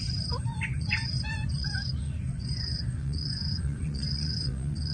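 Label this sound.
insects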